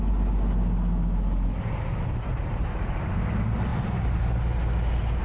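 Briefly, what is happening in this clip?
Semi truck's diesel engine pulling under load, heard loud inside the cab. The engine note changes several times as the gears are shifted on a manual gearbox.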